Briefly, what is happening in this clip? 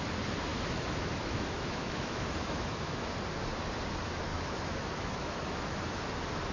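Ocean surf breaking and washing up the beach, heard as a steady, even hiss.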